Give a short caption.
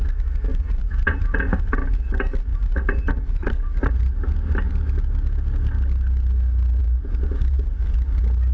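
Jeep off-roading at crawling speed: a steady low engine rumble with frequent knocks and rattles from the body and suspension as it rolls over the rough trail.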